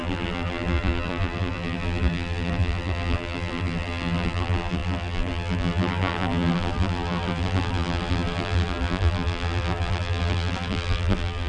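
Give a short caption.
Motorcycle engine running under way, with heavy wind rush on the microphone.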